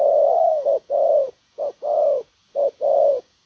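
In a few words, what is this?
dove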